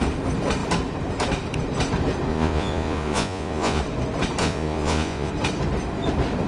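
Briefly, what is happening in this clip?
Garib Rath Express coaches rolling past close by, a low rumble with a rapid stream of wheel clicks over the rail joints.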